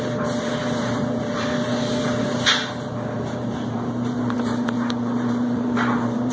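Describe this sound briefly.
A steady hum with a faint hiss, with a few brief scuffs of a cloth towel being wiped over ceramic floor tile.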